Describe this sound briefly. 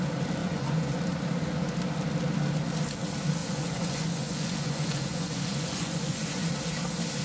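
Fried rice sizzling in a wok as a spatula stirs and tosses it, over a steady low hum.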